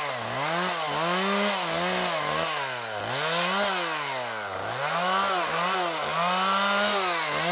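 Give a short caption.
Two-stroke chainsaw limbing a felled tree trunk.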